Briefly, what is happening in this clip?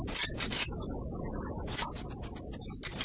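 Aluminium foil tape crinkling and clicking as it is pressed and smoothed into a guitar body cavity with a knife blade.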